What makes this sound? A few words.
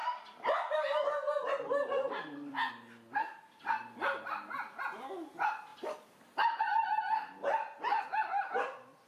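dog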